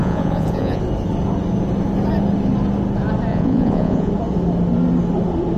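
Steady low hum of an ODEG double-deck electric train standing at a station platform, over station background noise with faint distant voices.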